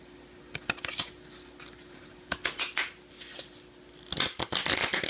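A brand new deck of game cards being handled and shuffled: a few light snaps of cards about a second in and again near three seconds, then a quick dense flurry of card flicks near the end.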